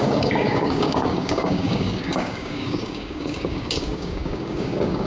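Plastic wheels of a child's ride-on swing car rolling over interlocking concrete paver tiles: a continuous rumble with scattered clicks, louder in the first half and easing after about two and a half seconds.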